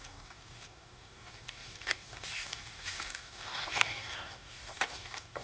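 Papers rustling as a sheaf of photographs and documents is carried and handed over, with footsteps: scattered short clicks and rustles, including a longer rustle about three and a half seconds in.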